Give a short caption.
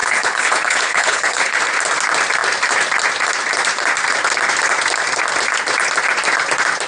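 Audience applauding steadily, many hands clapping in a small room.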